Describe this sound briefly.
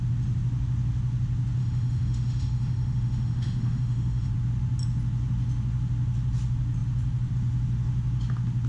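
Steady low machine hum at an even level, with faint light clicks of chopsticks and a spoon against a bowl now and then.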